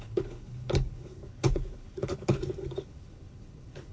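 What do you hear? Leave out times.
3D jigsaw puzzle pieces clicking and tapping as they are picked up, shuffled and pressed into place on a table, in irregular clusters of sharp clicks with a few soft thumps.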